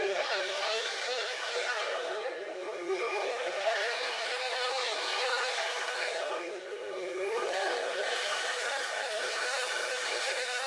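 Steam locomotive's chime whistle sounding a chord of several notes in about three long blasts that run almost together. The pitch sags slightly as each blast opens, over a steady hiss of steam.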